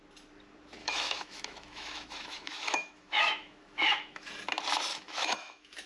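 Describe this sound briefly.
Mercury 3.5 hp four-stroke outboard being turned over by hand with its recoil starter rope, pulled in short slow tugs: irregular clicks and rattles from the starter and engine. The engine is being brought round to the flywheel timing mark for a valve clearance check.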